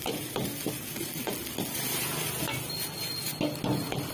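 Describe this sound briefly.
Noodles stir-frying in a large black wok: a steady sizzle with frequent sharp clacks of a metal ladle against the pan as the noodles are tossed.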